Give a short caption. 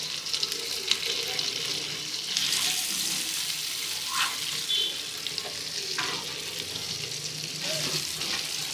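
Fish steaks in masala sizzling steadily in oil in a heavy black iron frying pan, with a steel spatula now and then scraping the pan and turning them.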